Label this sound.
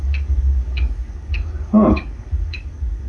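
clock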